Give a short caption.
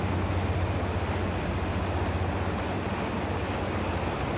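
Steady drone of a small propeller plane's engine with a rushing noise over it, heard from on board in flight.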